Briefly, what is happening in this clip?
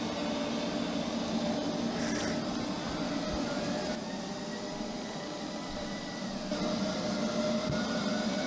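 Neato robot vacuum running, with a steady motor and brush whine that carries several steady tones.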